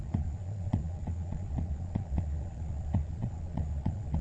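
Apple Pencil tip tapping on the iPad Pro's glass screen as short strokes are sketched: light, unevenly spaced ticks, about three a second, over a steady low hum.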